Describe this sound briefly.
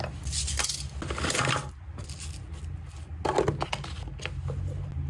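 Close-up handling of pet-treat packaging: paper labels peeled off a roll and pressed on, plastic storage boxes with snap lids handled, and a plastic treat pouch crinkling. The sound is dense, irregular crinkles, clicks and taps, with short pauses between spells of handling.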